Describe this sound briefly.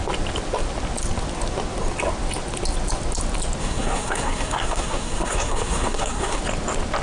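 Close-miked chewing of a mouthful of braised kimchi and rice: wet mouth clicks and smacking.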